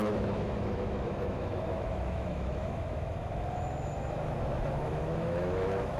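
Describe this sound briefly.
Suzuki GN125 motorcycle's single-cylinder four-stroke engine running under way, with road and wind rush.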